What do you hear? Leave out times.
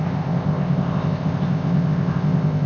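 Small racing kart engines droning as karts lap the circuit.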